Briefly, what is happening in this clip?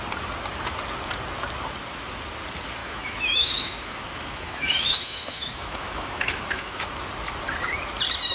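Golden snub-nosed monkey eating fruit, with small chewing clicks over a steady background hiss.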